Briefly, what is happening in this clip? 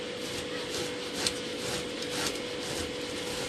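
Sausage being grated on a coarse hand grater: faint rasping strokes, pulled downward, with a few sharper clicks among them.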